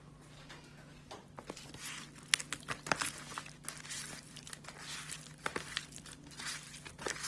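Hands massaging dry seasoning into raw whiting fillets in a dish: irregular crackly rubbing and small sharp clicks, starting about a second in.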